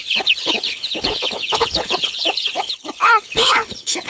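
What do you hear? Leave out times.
Hens clucking and chicks peeping.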